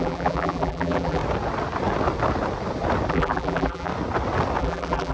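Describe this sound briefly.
Wind buffeting the microphone over the steady rumble and rattle of a passenger train running along the track, heard from an open coach door.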